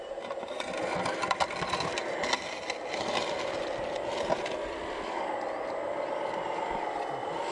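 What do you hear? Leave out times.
Remote-controlled Komatsu wheel loader model working a dirt pile: a whining motor sound that wavers up and down in pitch.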